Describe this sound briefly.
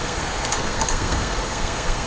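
Computer keyboard keys and mouse buttons clicking a handful of times, scattered, over a faint steady hum.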